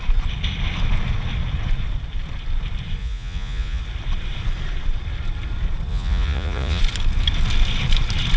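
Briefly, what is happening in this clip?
Mountain bike descending a dusty dirt trail at speed: wind buffeting the rider's action-camera microphone in a steady rumble.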